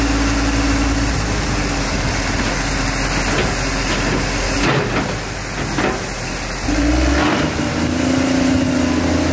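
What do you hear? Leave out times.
Diesel engine of a New Holland W130 wheel loader running as it lifts and tips a grapple bucket of silage into a vertical TMR mixer wagon, with the tractor powering the mixer running alongside.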